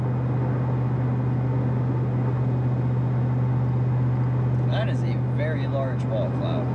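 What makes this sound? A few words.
truck interior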